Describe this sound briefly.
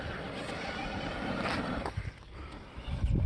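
Electric motor and transmission of a Traxxas TRX-4 Bronco RC crawler whining, the pitch wavering with the throttle as it climbs a steep slope of loose gravel, with small sharp clicks of stones.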